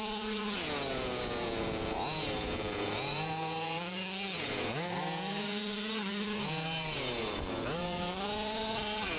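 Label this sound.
RC car engine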